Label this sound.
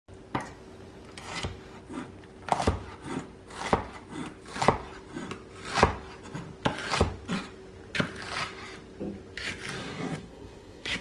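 knife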